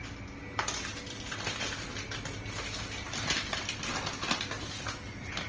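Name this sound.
glass bottle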